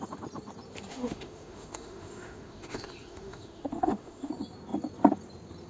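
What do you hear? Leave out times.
Honeybees buzzing at an opened hive.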